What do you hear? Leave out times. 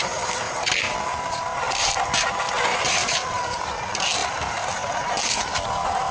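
Scale RC off-road crawler driving slowly on a concrete path: the electric motor and gears whine steadily.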